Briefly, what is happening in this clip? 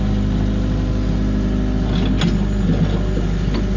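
LiuGong hydraulic excavator working its boom and bucket: the diesel engine runs steadily, its note shifting under hydraulic load.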